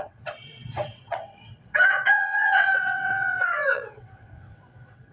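Aseel rooster crowing: one loud crow of about two seconds, held level and dropping in pitch at its end. It is preceded by a run of short, quick clucks.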